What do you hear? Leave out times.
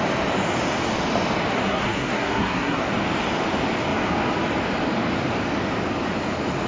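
Airliner jet engines heard across the airfield: a Boeing 777 rolling out after landing.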